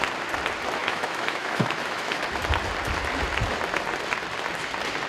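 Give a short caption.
A crowd applauding: many people clapping, breaking out all at once and going on steadily.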